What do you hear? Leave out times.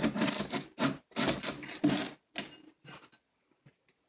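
Handling noise from a handheld camera brushing and bumping against closet shelves.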